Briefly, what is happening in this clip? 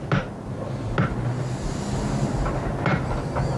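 Butcher's cleaver chopping down through a side of pork on the bench: four sharp chops at uneven intervals, over a low steady hum.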